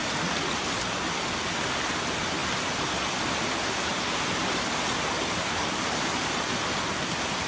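Steady rushing of a flowing river, an even hiss with no breaks.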